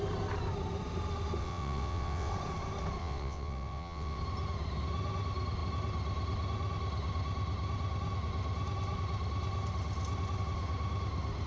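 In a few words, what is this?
motorcycle engine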